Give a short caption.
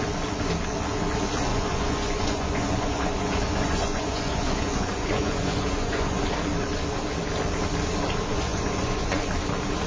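Fish, potato and okra curry gravy bubbling at a steady simmer in a nonstick wok on an induction cooker, with a faint steady hum underneath.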